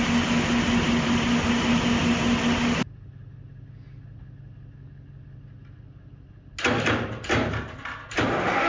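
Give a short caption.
Large diesel generator running steadily with a strong even hum, just after a cold start.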